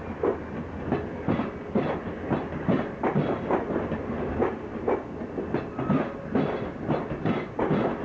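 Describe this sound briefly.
Amtrak Superliner double-deck passenger cars rolling past on jointed track, their wheels clicking rhythmically over the rail joints.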